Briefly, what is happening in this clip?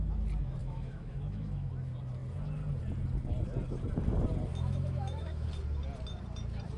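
A car engine running close by, a low rumble whose pitch steps up and down with light throttle, under the chatter of a crowd.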